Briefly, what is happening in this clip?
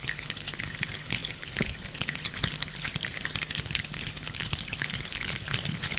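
Imitation rain made by many people with their hands: a dense patter of finger snaps and clicks that keeps thickening and growing louder, like rain coming on.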